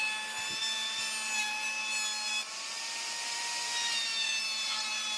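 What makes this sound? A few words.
router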